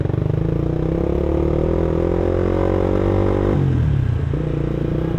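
Suzuki Satria F150 fuel-injected single-cylinder engine through an aftermarket racing exhaust, heard from the rider's seat, pulling in gear with its pitch rising slowly for over three seconds. Near the end the note drops sharply, then runs steady at a lower pitch.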